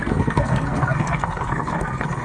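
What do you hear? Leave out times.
Scuba diver breathing through a regulator underwater, heard through the camera housing.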